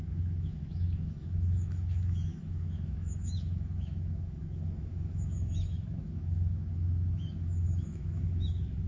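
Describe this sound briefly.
Small birds chirping in short, repeated high calls over a steady low rumble.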